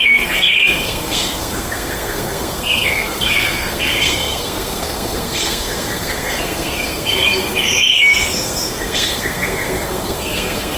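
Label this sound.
bird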